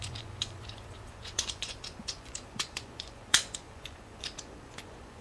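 Small plastic Transformers Legends Class Tailgate figure being handled and its parts slotted together: irregular light plastic clicks and taps, the loudest about three and a half seconds in.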